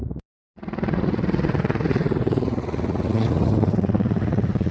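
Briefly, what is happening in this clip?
Firefighting helicopter with a slung water bucket flying close overhead.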